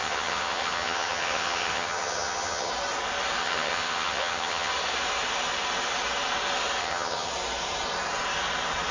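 Gas torch flame hissing steadily while it reheats lead body solder that has cooled on a steel fender, its tone shifting twice.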